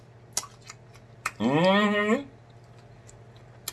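Wet lip smacks and mouth clicks from eating and finger-licking, then a rising 'mmm' hum of enjoyment lasting under a second, about halfway through.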